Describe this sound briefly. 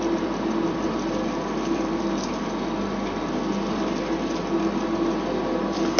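Rolled-ice-cream machine's refrigeration unit humming steadily under its cold plate.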